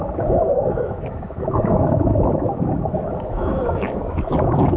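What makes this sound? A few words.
underwater bubbling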